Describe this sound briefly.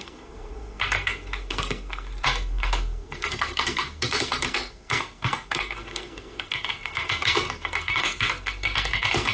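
Continuous fast typing on a GK61 60% mechanical keyboard fitted with Gateron optical Red linear switches.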